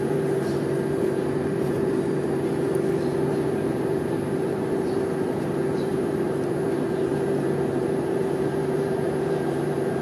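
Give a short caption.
Steady mechanical hum of an ice cream roll machine's refrigerated cold plate, its compressor running.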